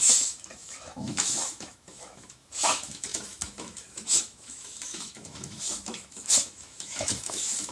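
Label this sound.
dog and cockatoo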